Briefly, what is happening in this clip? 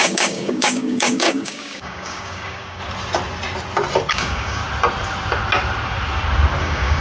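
Pneumatic brad nailer firing into softwood strips.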